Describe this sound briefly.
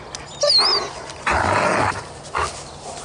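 Two large dogs play-fighting: scattered short growls, yelps and whines, mixed with scuffling in the grass.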